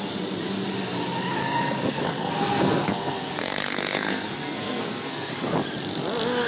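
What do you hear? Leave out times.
Several motorcycle engines running and revving: a steady engine drone under repeated revs that rise and fall in pitch.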